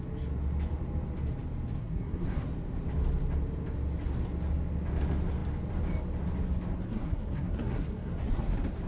Postauto Nunningen, Kanton Solothurn - Postauto Nunningen
Ankunft Postauto in Nunningen, kleines Dorf im Kanton Solothurn, Sonntags hat die Bäckerei offen, ansonsten nur Kirchgänger.innen und Wander.innen
Nunningen, Schweiz, 12 June 2011